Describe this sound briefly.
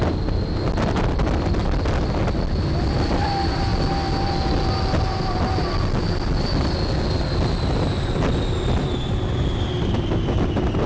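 Test Track ride vehicle running at high speed on the outdoor loop: strong wind rushing over the microphone and a low rumble from the car on the track.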